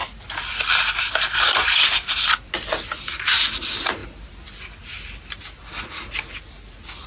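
Paper rustling and rubbing as a card is slid into a paper corner pocket of a junk journal, a run of soft scratchy rustles with a few light taps; it dies away about halfway through, leaving only faint handling of the pages.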